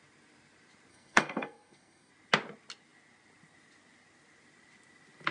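Hard knocks against a ceramic plate: three sharp clinks, the first two about a second apart with small rebounds, the third near the end.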